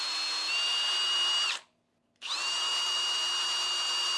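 Cordless drill running at steady speed, boring the rear axle holes through a pinewood derby car's wooden body held in a drill jig. A high steady whine with hiss stops about one and a half seconds in, and a second run starts half a second later and stops near the end.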